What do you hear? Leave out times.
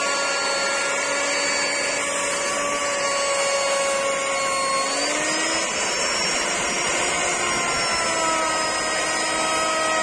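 Electric plunge router running at high speed while cutting along the curved edge of a hardwood door arch, its whine dipping and recovering in pitch a few times as the bit takes more or less wood.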